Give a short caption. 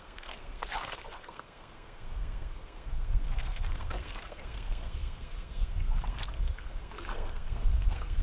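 Lake water splashing and sloshing in short bursts as a leather carp is lowered from the mat into the shallows and held there while being released.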